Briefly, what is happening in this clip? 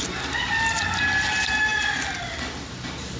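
Metallic slime being squeezed, kneaded and stretched by hand: sticky clicks and pops, with squeaky drawn-out tones now and then as air is pressed out of it.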